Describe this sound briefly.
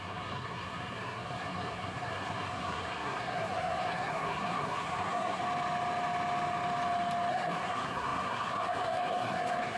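Massey Ferguson 4708 tractor engine running steadily under load as it pulls a precision seed drill, with a steady high whine over the engine hum.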